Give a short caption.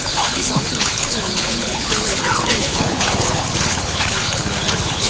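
Footsteps on a dirt path as someone walks with the camera, with indistinct chatter of tourists around.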